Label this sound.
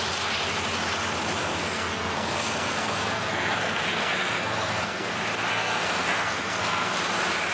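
freight train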